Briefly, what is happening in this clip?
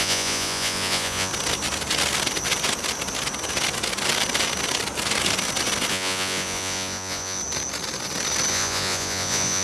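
Senko hanabi (Japanese thread sparkler) crackling: a dense run of tiny sizzling pops as its molten bead throws out sparks. Behind it is a steady high-pitched trill that pulses in regular beats.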